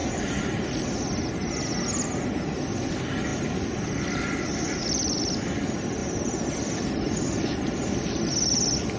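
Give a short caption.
Steady outdoor ambience with a low rumble, over which a few faint, short high bird calls sound now and then.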